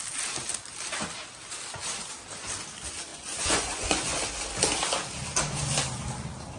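Light, irregular footsteps and taps on a wooden floor, with small knocks and shuffles of movement; a dull thump near the end.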